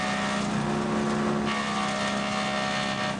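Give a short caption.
Zakandra drum wood chipper's Vanguard petrol engine rising to a steady high running speed.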